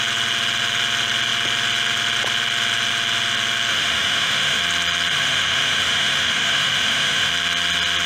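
Small internal sample pump of a MultiRAE Benzene gas monitor running with a steady, faint hum as it draws air through the benzene tube during a measurement. Its tone changes about halfway through, and it stops suddenly about a second before the end as the measurement finishes.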